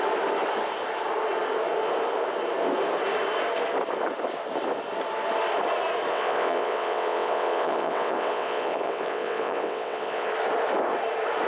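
Passenger train behind an HŽ 1141 electric locomotive rolling past: a steady rumble of coach wheels on rail with a faint hum and a few light clicks.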